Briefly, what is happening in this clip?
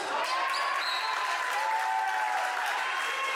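Live game sound of high school basketball on an indoor court: the ball bouncing on the hardwood floor and players' and coaches' voices calling out.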